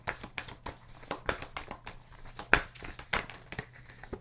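Tarot cards being shuffled by hand: a quick, irregular run of card slaps and flicks that thins out near the end.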